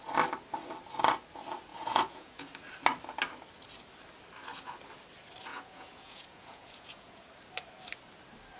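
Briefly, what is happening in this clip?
Scissors cutting through a knit sweater.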